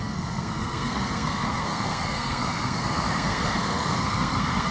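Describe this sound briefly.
Butane gas torch on a screw-on canister burning with a steady jet-flame roar as it lights kindling.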